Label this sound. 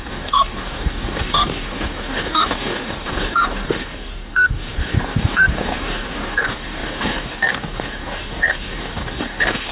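avalanche transceiver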